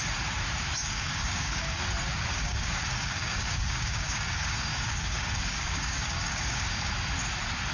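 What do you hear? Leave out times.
Steady, high-pitched insect chorus ringing evenly, over a low rumble, with a few faint ticks.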